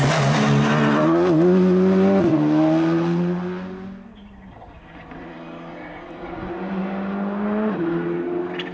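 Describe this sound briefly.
Škoda Fabia RS Rally2's turbocharged 1.6-litre four-cylinder engine driven flat out through tarmac bends, revs climbing and dropping sharply with rapid gear changes.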